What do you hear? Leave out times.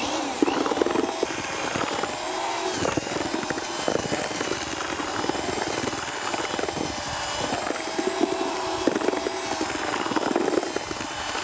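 Corded drill spinning a paddle mixer through gritty castable refractory mix in a plastic bucket, its whine wavering in pitch.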